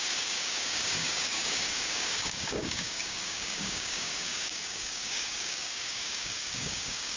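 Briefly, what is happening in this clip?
Heavy rain falling steadily, a dense hiss, with a few brief low thumps.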